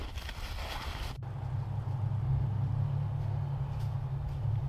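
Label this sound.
footsteps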